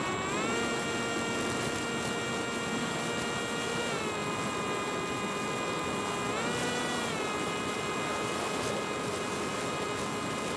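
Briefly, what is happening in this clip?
FPV racing quadcopter's brushless motors and propellers whining over a steady rush of air, heard from on board.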